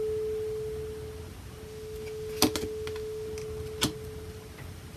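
A single pure, steady tone hums quietly and slowly fades. Two light taps, about two and three and a half seconds in, come as tarot cards are handled and laid on the wooden table.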